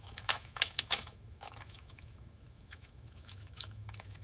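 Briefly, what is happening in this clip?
Glossy slime with tiny foam beads being stretched and squeezed by hand: scattered sticky pops and clicks.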